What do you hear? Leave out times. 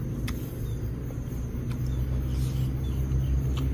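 A low engine rumble that slowly gets louder, with a few faint clicks over it.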